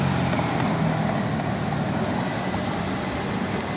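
Steady road traffic noise: an even rumble of passing vehicles with a low engine hum beneath it.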